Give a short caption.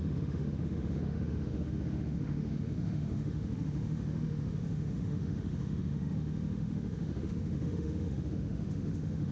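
Yamaha R15 V3's single-cylinder engine heard from the rider's seat at low speed, its note climbing and dropping several times with throttle and gear changes.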